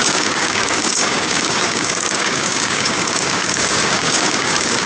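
Two bicycles ridden along a paved lane: a steady hiss of tyre and road noise, with a few faint light clicks and rattles from the bikes.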